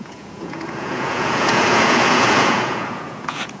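Climate-control blower fan of a 2014 Honda Ridgeline, a rush of air swelling up over about two seconds after being switched on, then dying away near the end.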